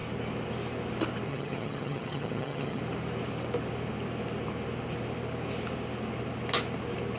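A person eating: quiet chewing, with a few short clicks of a plastic fork, the loudest near the end, over a steady low electrical hum.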